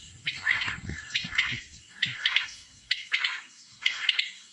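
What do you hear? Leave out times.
Many caged male quails calling over one another, a dense run of short repeated calls with a low rumble underneath at times.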